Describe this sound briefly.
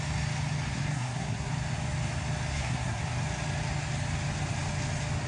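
CLAAS combine harvester running steadily as it cuts wheat.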